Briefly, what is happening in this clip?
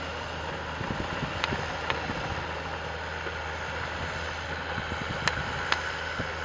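A Yanmar compact excavator's diesel engine running steadily, with a few sharp clicks on top.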